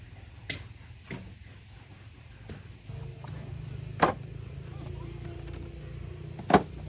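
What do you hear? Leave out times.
Scattered sharp knocks or chops.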